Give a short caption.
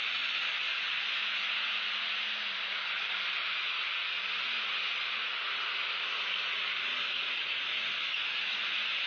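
Steady hiss of heavy rain falling on the nest, with a faint low hum wavering underneath.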